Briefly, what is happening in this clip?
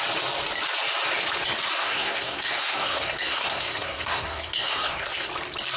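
Pumpkin halwa sizzling in hot oil in a wok while a metal slotted spoon stirs crumbled paneer into it, scraping and clinking against the pan.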